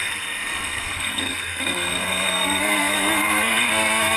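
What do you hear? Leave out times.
Dirt bike engine under way, its pitch climbing and falling as the throttle is rolled on and off and the gears change, with wind rushing over the helmet-mounted microphone.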